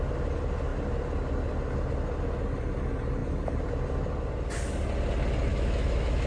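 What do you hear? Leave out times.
Heavy truck's engine running steadily as it drives, with a continuous low rumble of engine and road noise. Two air-brake hisses cut through it.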